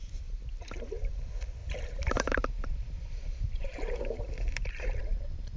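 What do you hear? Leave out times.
Low, steady underwater rumble of river current picked up by a camera in its waterproof housing.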